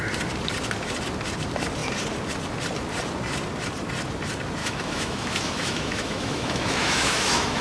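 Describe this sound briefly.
Small ratchet driver clicking in a long run of quick, light ticks while loosening a hose clamp on the engine's intake air duct.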